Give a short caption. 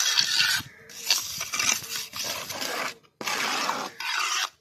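Steel hand trowel scraping and spreading cement mortar, in repeated rough strokes with short breaks between them.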